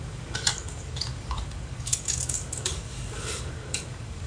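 Nail clipper snipping a part off a plastic model-kit sprue: faint, scattered small clicks, bunched together about two to three seconds in.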